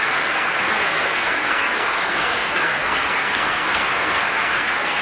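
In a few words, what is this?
applause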